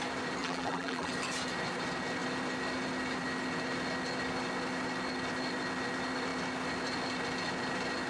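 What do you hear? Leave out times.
Sawmill machinery running with a loud, steady hum of several tones.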